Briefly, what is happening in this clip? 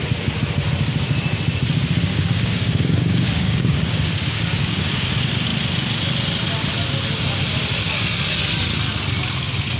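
Motorcycle engine running steadily at low speed, with tyre hiss on a wet road, heard from a motorcycle moving in slow traffic.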